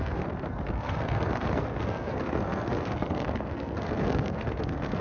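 Wind buffeting the microphone: a loud, steady rushing noise, heaviest in the low end, with no let-up.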